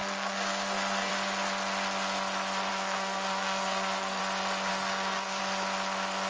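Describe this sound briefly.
Suzuki GSX-R600's inline-four engine running at a steady cruise, a constant buzzing drone under wind and road noise.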